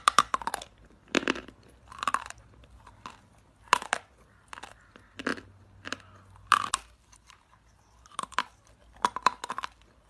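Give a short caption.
Hard chalk being bitten and chewed close to the microphone: irregular, sharp crunches and snaps as pieces break off between the teeth and are ground in the mouth.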